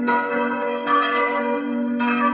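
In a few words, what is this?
church bell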